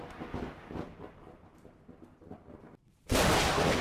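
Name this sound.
thunder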